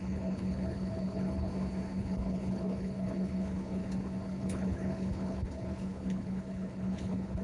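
Steady drone inside an airliner cabin after landing: a constant low hum with a fainter higher tone above it, and a few faint clicks.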